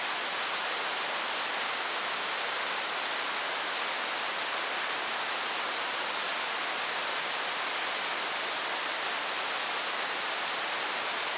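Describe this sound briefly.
Steady rushing hiss of water, as of rain or a stream.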